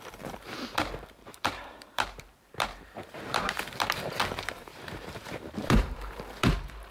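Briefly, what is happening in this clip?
Axe chopping into a felled green pine trunk.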